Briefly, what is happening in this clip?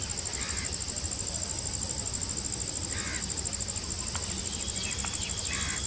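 Insects chirring in a steady high whine.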